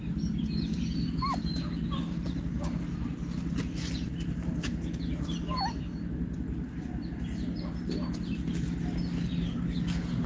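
A few faint, short animal squeaks or calls, about two of them clearer than the rest, over a steady low hum and scattered light ticks.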